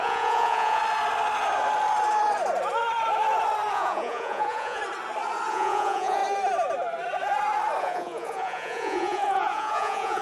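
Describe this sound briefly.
A group of football supporters chanting and singing together from the sideline, with long drawn-out sung notes.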